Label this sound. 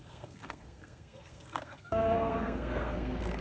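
hippopotamus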